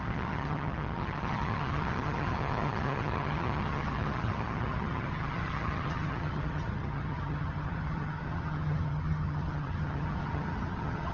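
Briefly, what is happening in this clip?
City road traffic: a steady wash of tyre and engine noise from passing cars, swelling and easing as vehicles go by.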